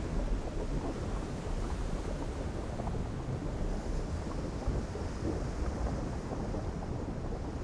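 Sea surf where lava meets the ocean: a loud, steady deep rumble of water, with no single crash standing out.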